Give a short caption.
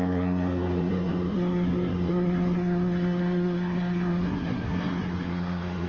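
Propeller engine of an aerobatic biplane running steadily in flight.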